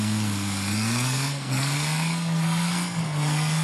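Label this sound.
car engine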